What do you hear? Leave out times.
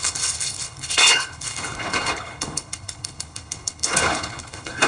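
An iron frying pan and a metal ladle clattering on a gas stove: bursts of scraping and knocking.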